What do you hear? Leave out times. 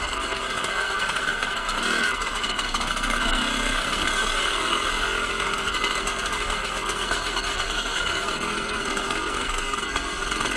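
TM Racing 250cc dirt bike engine running steadily while riding along a dirt track.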